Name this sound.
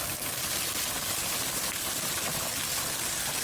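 fountain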